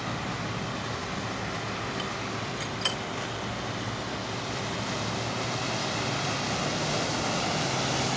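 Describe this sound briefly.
Traffic on a flooded street: a steady hiss of tyres through standing water, swelling several times as vehicles pass.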